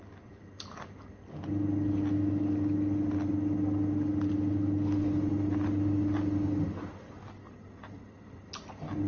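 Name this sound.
hum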